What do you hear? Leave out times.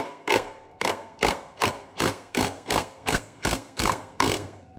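Impact wrench hammering on a stuck 38 mm washing-machine tub nut.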